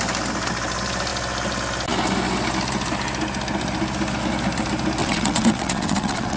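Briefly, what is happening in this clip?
Small tractor's engine running steadily while driving a rear-mounted PTO rotary tiller through soil.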